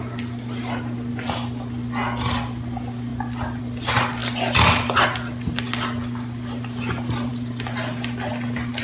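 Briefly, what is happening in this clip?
Two dogs play-wrestling: scuffling and dog play noises.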